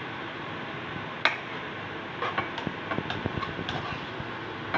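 Steady background hiss with scattered sharp clicks of a utensil against a china plate: a loud one about one and a half seconds in, a quick run of lighter ones in the middle, and one more near the end.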